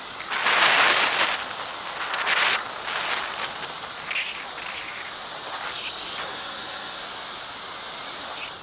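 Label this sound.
wind noise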